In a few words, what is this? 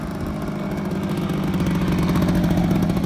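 scooter engine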